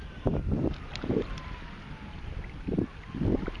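Wind rumbling on the microphone, with water sloshing in short, irregular surges as a metal detectorist wades and sweeps his detector coil through shallow water.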